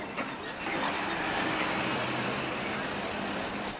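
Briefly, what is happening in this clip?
City street traffic heard from a moving rickshaw.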